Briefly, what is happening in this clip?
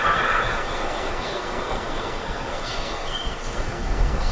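Outdoor bush ambience of birds calling.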